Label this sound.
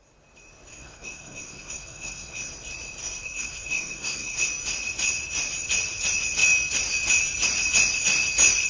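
sleigh bells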